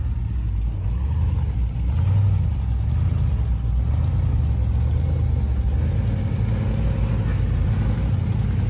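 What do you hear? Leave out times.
Off-road 4x4's engine running at low revs on a rock-crawling trail, its revs rising and falling gently.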